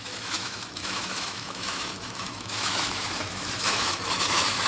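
Plastic bag packaging crinkling and rustling as it is handled and lifted out of a cardboard box, getting louder about halfway through.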